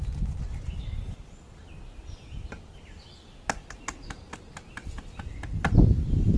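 A quick run of light clicks and taps of tableware being handled on the stone table, followed by a few low thumps, with small birds chirping faintly in the background.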